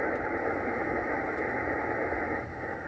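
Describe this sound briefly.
Shortwave radio hiss and static from a Tecsun S-2200x receiver tuned to 4625 kHz in upper sideband, with the UVB-76 'Russian buzzer' faint in the noise floor.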